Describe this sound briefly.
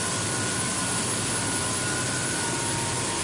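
Loud, steady machinery noise of a crew boat's diesel engines running underway, heard inside the engine spaces, with several steady whining tones over the din.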